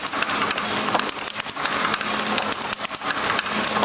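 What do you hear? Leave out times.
Vantage 720 folder-gluer running while folding large crash-lock-bottom cartons: a steady mechanical hum under a dense clatter of clicks and rattles from the belts and board blanks passing through.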